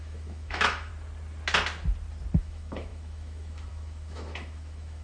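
Soft rustling and light knocks of movement as a man gets up from a wooden chair, with two low thuds about one and a half seconds in, over a steady low mains hum from the old tape.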